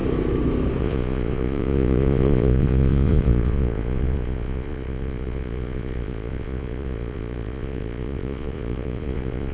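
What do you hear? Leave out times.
Motorcycle engine idling steadily at a red light, a low even rumble.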